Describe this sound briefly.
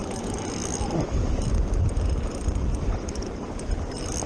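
Spinning reel being wound against a hooked fish on a bent rod, its gears turning in spells, over a steady rumble of wind on the microphone and rushing river water.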